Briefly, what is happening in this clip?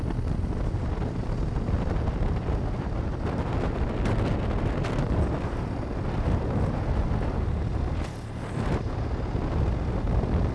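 Wind buffeting the microphone over the steady rumble of a moving vehicle on a paved road.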